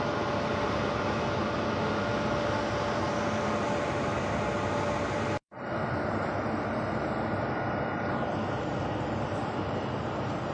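Steady mechanical running noise of a rubber conveyor belt travelling over its idler rollers, with a faint steady hum in it. The sound cuts out for an instant about halfway through, then carries on unchanged.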